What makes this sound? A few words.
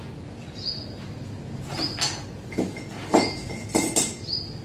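whiteboard duster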